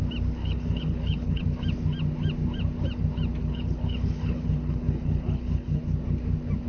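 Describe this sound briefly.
A fishing boat's engine runs with a steady low hum throughout.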